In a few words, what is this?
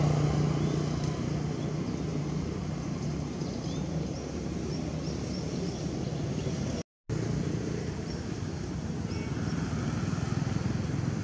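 traffic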